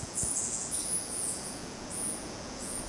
Costa Rica 5 More Birds Insects
jungle, summer, ambiance, central-america, costa-rica, birds